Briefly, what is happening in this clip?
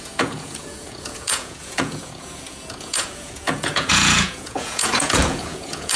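6 hp Field Brundage sideshaft hit-and-miss engine running.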